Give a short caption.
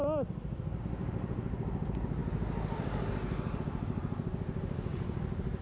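Motorcycle engine idling close to the microphone, a steady low rumble with a fast, even pulse.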